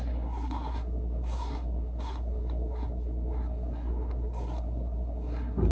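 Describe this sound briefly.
Felt-tip marker rubbing on paper in many short strokes as squares are colored in, over a steady low hum.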